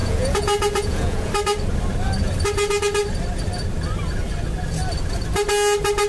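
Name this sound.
vehicle horn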